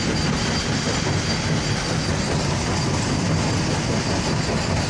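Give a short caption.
A steady, loud mechanical rumble with a fast flutter, from a running machine.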